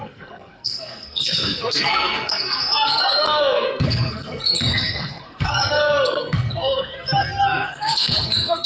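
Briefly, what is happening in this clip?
A basketball being dribbled on a hardwood gym floor.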